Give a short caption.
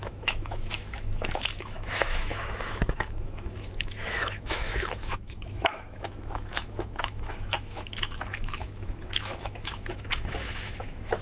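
Close-miked eating of braised meat on the bone.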